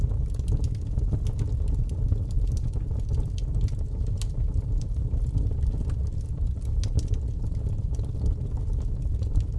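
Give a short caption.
A steady low rumble with a fine crackle over it, like bubbling liquid, from a constructed soundscape.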